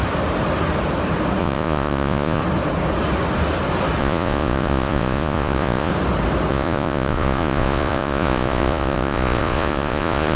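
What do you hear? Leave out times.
Loud, steady running noise of an 81-717/714 'Nomernoy' metro train, heard from inside the passenger car as it travels through a tunnel: wheels on rails.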